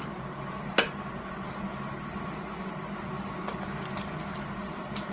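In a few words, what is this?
hand tool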